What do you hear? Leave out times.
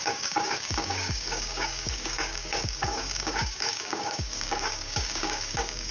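Garlic, green chillies and curry leaves sizzling in hot oil in a kadhai, with a steady hiss, while a spatula stirs them, scraping and tapping against the pan many times in an irregular rhythm.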